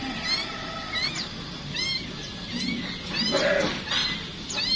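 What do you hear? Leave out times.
Small aviary birds chirping: runs of short, high, arching chirps, with louder, lower drawn-out animal calls mixed in.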